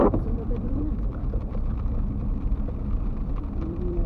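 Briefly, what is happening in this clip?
Steady low rumble of a car driving on a wet street, engine and tyre noise heard from inside the cabin.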